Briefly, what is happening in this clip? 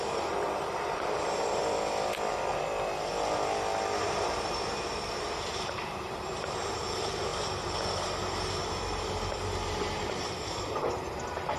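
Steady city traffic noise.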